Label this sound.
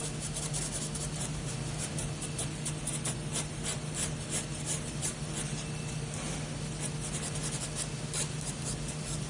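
pencil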